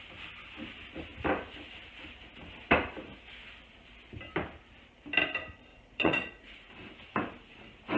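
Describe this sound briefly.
Ceramic plates and a spatula clattering against a frying pan and each other as scrambled eggs are dished up: irregular sharp clinks, each with a short ring.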